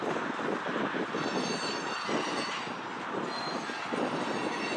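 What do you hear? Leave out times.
Freight train cars (covered hoppers and tank cars) rolling past on steel rail: a steady rumble of wheels on rail with irregular clicks as wheels cross rail joints, and brief high squeals from the wheels now and then.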